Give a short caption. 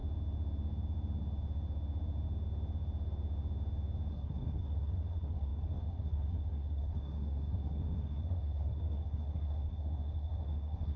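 The twin four-cylinder Lycoming engines of a Piper Seminole drone steadily at reduced power, with a thin, steady high whine over them.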